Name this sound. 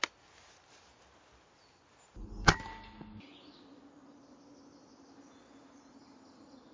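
air rifle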